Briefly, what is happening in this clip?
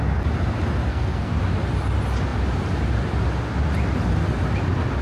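Steady road traffic noise with a low rumble and no single vehicle standing out.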